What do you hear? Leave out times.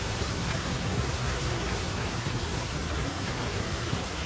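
Steady rain falling, with scattered drops pattering.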